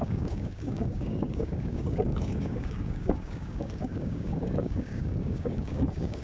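Wind buffeting the microphone: a dense, low rumble that runs on unbroken, with a few short knocks scattered through it.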